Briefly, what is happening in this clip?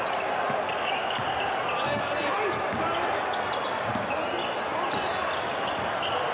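A basketball being dribbled on a hardwood court, with sneakers squeaking in short chirps and players' voices.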